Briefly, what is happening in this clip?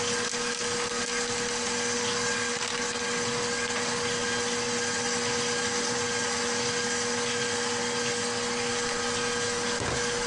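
Steady machine hum in a bakery kitchen, with crackly rustling and light clinks as cocoa powder is poured from a paper bag into a stainless steel mixing bowl.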